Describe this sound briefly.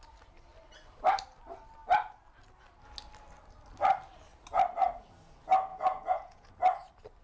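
A dog barking repeatedly: about sixteen short, sharp barks in irregular groups.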